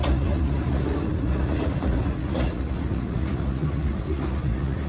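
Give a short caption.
Volk's Electric Railway car running along its track: a steady low rumble and hum from the electric car and its wheels on the rails, with scattered sharp clicks and knocks from the track.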